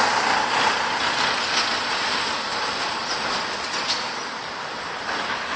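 Road traffic: a passing vehicle's engine and tyre noise, loudest at the start and fading away over several seconds, with a few faint clicks.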